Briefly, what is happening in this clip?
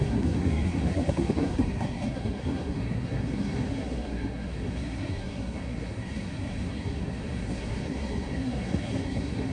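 Freight cars of a long mixed freight train (boxcars, covered hoppers and tank cars) rolling past close by: a steady, loud rumble with a continuous clatter of steel wheels on the rails.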